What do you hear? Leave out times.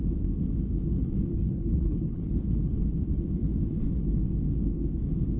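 Cabin noise from a window seat of a Boeing 737-800 moving on the ground: a loud, steady low rumble of its CFM56 engines and rolling gear, opening with a brief thump.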